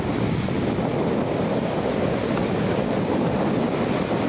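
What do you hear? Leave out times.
Steady wind rushing over the microphone, mixed with the wash of breaking surf.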